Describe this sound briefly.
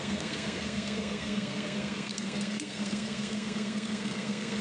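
Steady machine hum with a strong low drone, under a noisy clatter, with occasional sharp clinks and knocks.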